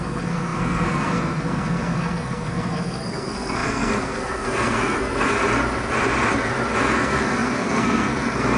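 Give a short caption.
Diesel engine of a Volvo BM 861 articulated dump truck running steadily just after its first start in two years.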